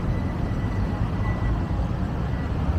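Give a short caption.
Street traffic.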